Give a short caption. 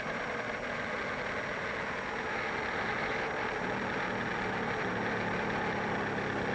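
An early-1930s car approaches, its engine hum growing slowly louder.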